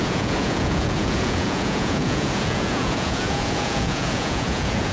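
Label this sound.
ocean surf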